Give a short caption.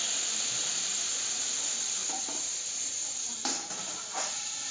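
Loud steady hiss of food sizzling and steaming on a hot teppanyaki steel griddle, slowly fading.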